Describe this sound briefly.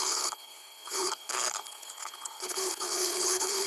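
A small epoxy-potted inductor (fine wire wound on a ferrite core) rubbed back and forth by hand on sandpaper, grinding the sample down toward its centre to expose a cross-section.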